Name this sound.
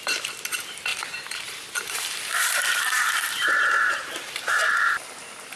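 simmering stew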